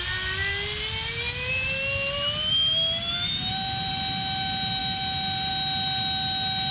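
60mm five-blade electric ducted fan driven by a GoolRC 2850 4450kV inrunner motor on a 3-cell battery, spooling up with a whine that rises steadily for about four seconds. It holds steady at top speed for about three seconds, then winds down and stops as the throttle is cut.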